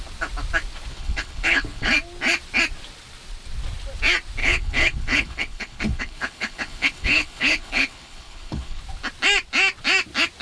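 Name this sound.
duck call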